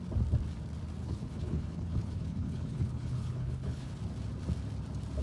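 Steady low drone of a car's engine and tyres on a wet road, heard inside the moving car, with a light hiss of rain and spray and a few small ticks.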